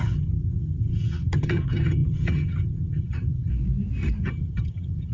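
Scattered light clicks and taps from the black tubes and plastic clamps of a stroller frame being handled during assembly, over a low hum that fades out after a few seconds.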